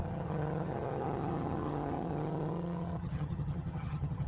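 An engine running fast with a steady whine, switching abruptly about three seconds in to a low, rapid chugging.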